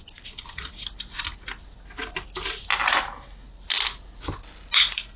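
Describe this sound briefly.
Hand work at a bench: scattered small clicks, taps and short scrapes, with a handful of louder sharp knocks spread through.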